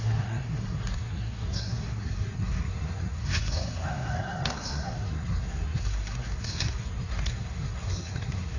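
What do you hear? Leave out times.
Steady low rumble of flowing river water, with short high chirps and clicks scattered throughout and a steady thin high whine above it.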